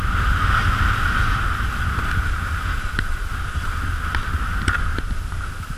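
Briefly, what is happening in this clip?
Wind noise rumbling on an action camera's microphone during a ski descent, over the steady hiss and scrape of skis sliding on snow, with a few short sharp clicks.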